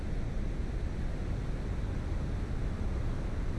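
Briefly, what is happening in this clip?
Steady low rumbling background noise, even and unbroken, with no clear individual events.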